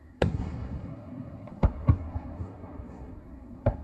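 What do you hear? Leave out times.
Aerial fireworks shells bursting some way off.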